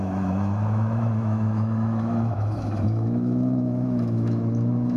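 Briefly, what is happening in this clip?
Rally car engines on a gravel stage. One car accelerates away, its engine note climbing and dropping with each gear change as it fades.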